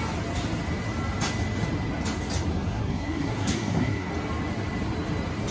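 Roll container packer running on carton packing: a steady mechanical rumble with a faint steady whine, broken by sharp, irregular clacks about once a second.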